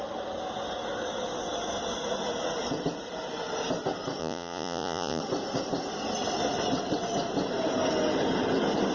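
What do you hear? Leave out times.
Two New York City subway trains, an R68A and an R160B, approaching and running past the platform: a rumble of steel wheels on rail that builds steadily.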